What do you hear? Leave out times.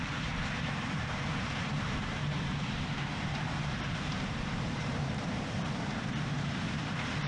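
New Holland CR10.90 combine harvester running steadily under load as it harvests oilseed rape: an even drone from the engine and threshing machinery, with no change in pace.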